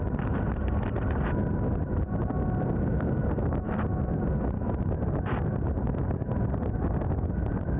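Wind buffeting the action-camera microphone over the motor scooter's engine and road noise while riding, with faint steady tones coming and going in the background.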